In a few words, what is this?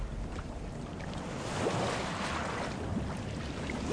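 ocean waves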